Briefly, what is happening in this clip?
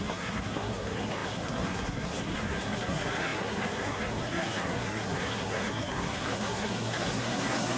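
Class 42 Warship diesel-hydraulic locomotive under power on its one working engine, heard from the cab side window as a steady engine drone mixed with wind rush and wheel-on-rail noise.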